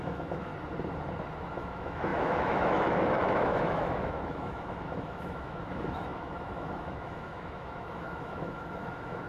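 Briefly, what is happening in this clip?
Tokyo Metro 16000 series electric train running along the line, with steady wheel-on-rail noise, some rail-joint clatter and a faint steady whine.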